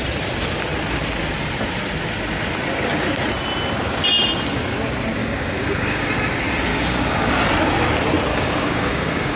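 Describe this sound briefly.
Busy road traffic passing close by, a steady noise of car, jeep and bus engines and tyres.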